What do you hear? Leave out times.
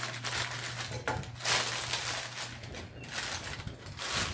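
Clear plastic food bags crinkling and rustling as they are snipped with scissors and pulled apart by hand, in irregular bursts, over a steady low hum.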